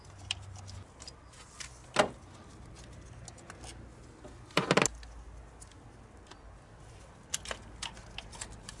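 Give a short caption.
Scattered metallic clicks and clinks of a ratchet wrench with a Torx bit undoing the injector bracket bolts on a diesel engine, with a handful of louder sharp knocks as tool and bolts are handled.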